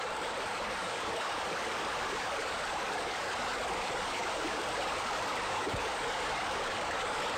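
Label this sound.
waterfall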